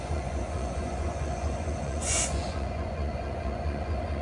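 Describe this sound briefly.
A passenger train and its diesel locomotive rolling past close by: a steady rumble of wheels on rail with a low engine throb.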